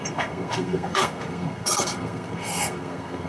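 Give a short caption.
Metal spoon clinking and scraping on a ceramic plate while eating scrambled egg with tomato.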